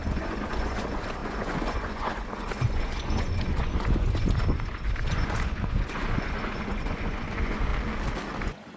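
Full-suspension mountain bike descending a rough dirt singletrack: wind buffeting the camera microphone, with tyres crunching and the bike rattling over bumps. Just before the end it cuts off abruptly to the quiet, steady trickle of a small creek.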